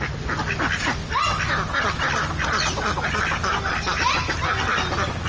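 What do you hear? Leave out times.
A flock of domestic ducks quacking.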